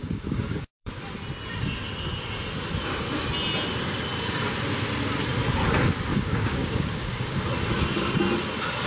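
Urban outdoor background: a low rumble of distant street traffic with a few faint horn toots. The sound drops out completely for a moment about half a second in.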